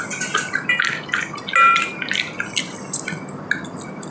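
Dog chewing and licking chicken from a hand: faint, wet smacking clicks at an uneven pace, the sharpest one a little under two seconds in.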